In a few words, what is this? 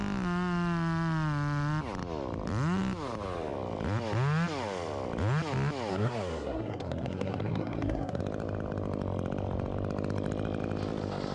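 chainsaw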